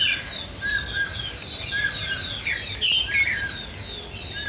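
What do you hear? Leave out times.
Woodland birdsong: several birds chirping and calling at once, one of them repeating a short note over and over, over a steady low rumble.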